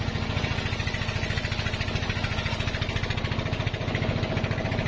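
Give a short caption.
Band sawmill running steadily while its blade cuts lengthwise through a log: a constant low mechanical hum under a dense, high rasping hiss.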